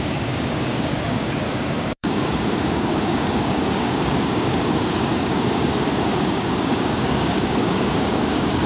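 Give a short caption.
Monsoon-flooded river rushing through a rocky gorge.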